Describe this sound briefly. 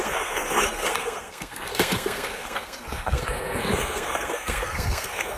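Wind buffeting the microphone, with wet mud sloshing and splashing in irregular bursts as Asian elephant calves roll about in a mud wallow.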